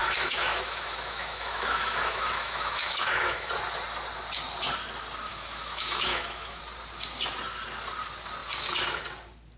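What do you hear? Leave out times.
Aurora HO slot car running laps on a small plastic oval.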